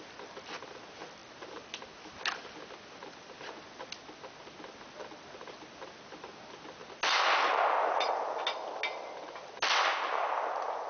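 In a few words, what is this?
pistol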